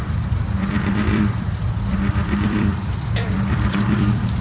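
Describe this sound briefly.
Bullfrogs calling.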